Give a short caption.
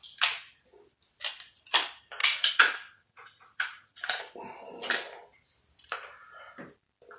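AR-15 rifle being taken apart by hand: scattered metal clicks and knocks as the takedown pins are pushed out and the upper and lower receivers are separated.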